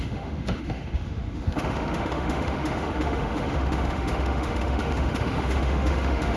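Passenger coaches rolling past with a few wheel clicks over the rail joints, then heritage diesel locomotive engines running with a low pulsing note that grows louder toward the end.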